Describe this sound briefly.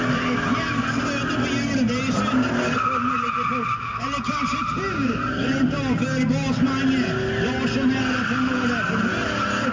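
A Ford Sierra drift car's engine revving up and down hard as it slides sideways, with its rear tyres skidding and squealing on the tarmac.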